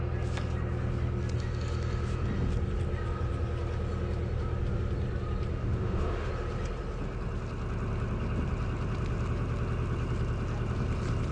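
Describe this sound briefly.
Party fishing boat's engine running steadily, a deep hum that holds one pitch throughout.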